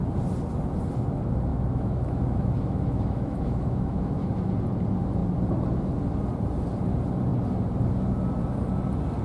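Steady low drone of an idling engine, unchanging throughout.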